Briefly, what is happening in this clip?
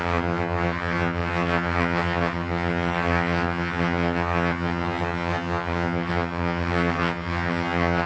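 Wind buffeting the microphone over the steady rumble of a vehicle moving through street traffic.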